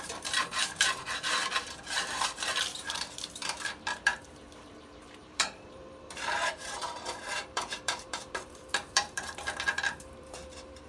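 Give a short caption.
Gritty scraping and rattling of sand and rust debris against the metal of a rusted-out frame section.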